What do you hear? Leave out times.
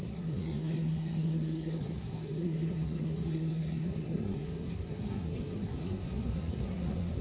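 Airbus A320 engines heard from the cabin over the wing, spooling up for takeoff.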